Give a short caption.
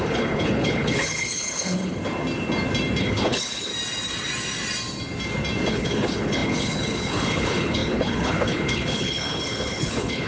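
Garbage container freight wagons rolling past close by.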